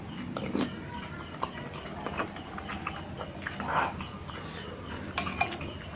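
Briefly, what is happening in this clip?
Close-up chewing of a mouthful of bakso (Indonesian meatball), with a metal spoon clinking and scraping against a ceramic soup bowl in short scattered clicks.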